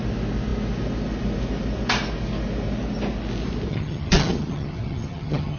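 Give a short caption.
Side-by-side refrigerator-freezer doors and bins being handled: a few sharp knocks and clacks.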